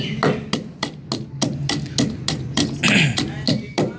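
Wooden pestle pounding dried pomegranate seeds (anardana) in a stone mortar: a steady run of sharp knocks, about three strikes a second.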